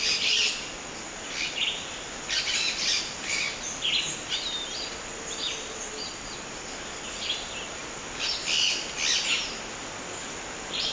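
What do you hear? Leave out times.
Forest birds chirping and trilling in short, scattered bursts over a steady high-pitched whine.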